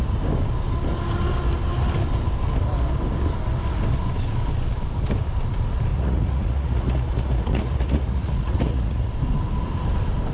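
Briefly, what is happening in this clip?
Wind rushing over the microphone of a moving bicycle, with road noise underneath and a faint steady high whine.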